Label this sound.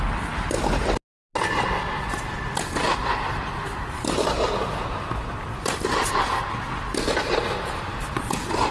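tennis racket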